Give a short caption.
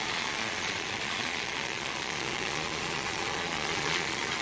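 Tractor engine and a tractor-mounted elephant grass cutter-chopper running steadily under load as it cuts, chops and blows tall grass: a continuous engine hum with a dense hiss of chopping over it.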